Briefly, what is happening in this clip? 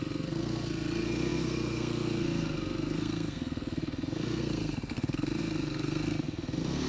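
Dirt bike engine running hard under the rider, its revs rising and falling constantly with the throttle.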